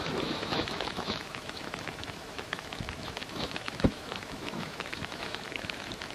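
Shovel scraping and crunching through packed snow at a tent's base: a dense patter of small crunches, with one sharper knock about three and a half seconds in.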